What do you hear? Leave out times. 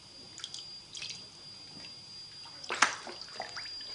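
Small irregular splashes and drips of water as a young mink paddles in shallow water in a plastic pool.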